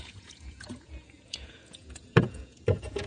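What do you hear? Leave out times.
Water splashing and sloshing with several sharp knocks.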